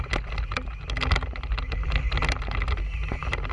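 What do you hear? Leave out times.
Traxxas Stampede 2WD RC monster truck driving over grass, heard from a camera mounted on the truck.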